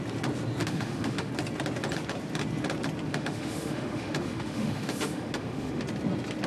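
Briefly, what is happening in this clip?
Cab interior of a 1989 Ford F-350 4WD brush truck driving slowly through snow: a steady low engine and drivetrain drone, with frequent light rattles and clicks from the cab.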